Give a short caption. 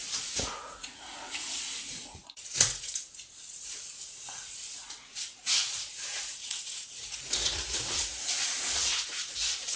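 Dry rustling and crackling of dried bunny-tail grass stems being sorted and pulled apart over sheets of newspaper, with many small crisp clicks and a few soft bumps.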